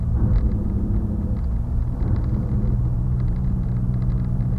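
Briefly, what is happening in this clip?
Car engine and low road rumble heard from inside the cabin.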